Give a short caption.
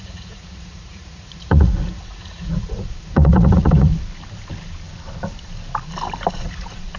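Kayak paddle strokes in the water close to the bow.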